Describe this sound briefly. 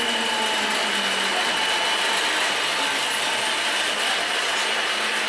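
Rubber-tyred Namboku Line 5000-series subway car slowing into a station, heard inside the car.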